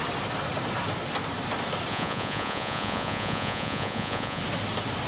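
A Stanier Black Five 4-6-0 steam locomotive hurrying past with a freight train of vans: a steady, dense rush of train running noise that builds a little at first and cuts off suddenly at the end.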